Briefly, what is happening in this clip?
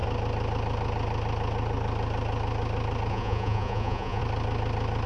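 A few knocks.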